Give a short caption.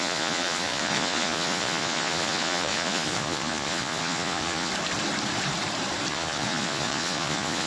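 Rocky stream rushing over stones in small rapids: a steady noise of running water that shifts slightly in tone a few times.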